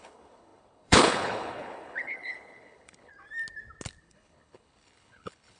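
A single shotgun shot about half a second in, fired at a flushed game bird; its report dies away over about two seconds. A thin, high whistled note follows for a couple of seconds, with a sharp click partway through it.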